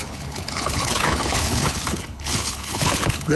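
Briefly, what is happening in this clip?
Plastic bags, candy wrappers and cardboard boxes crinkling, rustling and knocking as gloved hands sort through packaged Easter candy, with voices talking on and off over it.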